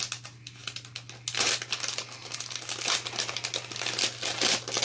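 Plastic silkscreen transfer sheet and its backing crinkling and rustling as hands handle and position it, in irregular crackles that grow denser about one and a half seconds in.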